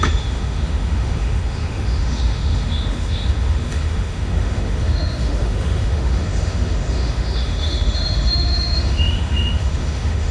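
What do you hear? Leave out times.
Small birds chirping on and off, short high calls scattered throughout, over a steady low background rumble.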